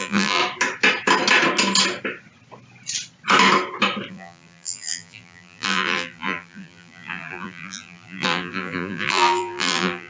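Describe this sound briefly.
Adjustable wrenches clicking, knocking and scraping on a compression fitting and copper pipe as a flexible water heater connector is tightened: irregular clusters of sharp metallic clicks, a few with a brief ring.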